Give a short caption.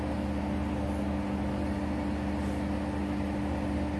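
Steady machine drone at one constant pitch, with a low hum beneath, typical of an idling engine.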